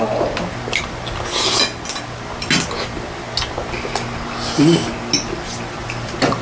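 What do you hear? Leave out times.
Metal forks clinking and scraping on glass plates in scattered single clicks.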